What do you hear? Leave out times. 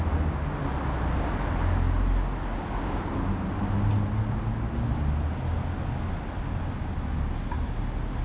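Urban road traffic: a steady rumble of passing cars, swelling and easing as vehicles go by.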